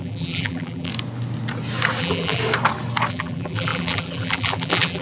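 Handling noise of a recording device being moved: scattered rustles, clicks and taps, the sharpest two near the end, over a steady low hum.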